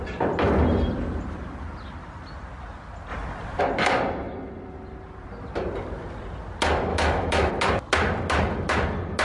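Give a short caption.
Hammer striking the steel hinges of an old metal cabinet door. A few separate blows come first.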